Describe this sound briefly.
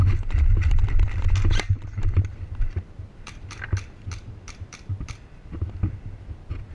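Airsoft guns firing: scattered sharp snaps, several in quick clusters.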